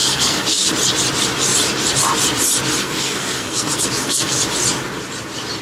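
Whiteboard eraser being rubbed across a whiteboard to wipe off marker, making faint swishing strokes about three a second.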